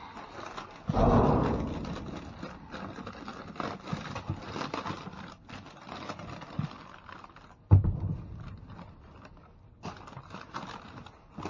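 Rummaging noises from sorting through a load of discarded oranges: irregular scraping and rustling, with a heavier bump about a second in and a sharp knock about seven and a half seconds in.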